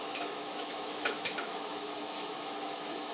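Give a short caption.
Metal tools clinking and knocking as they are handled.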